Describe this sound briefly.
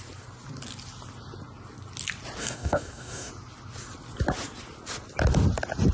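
A Belgian Malinois puppy chewing and tugging at fabric: a few sharp clicks.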